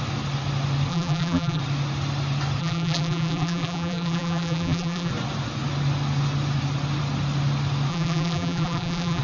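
A steady low hum of a motor running, with an even hiss over it.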